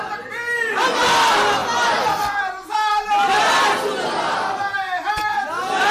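Loud chanted shouting of voices over a public-address system, with several drawn-out calls.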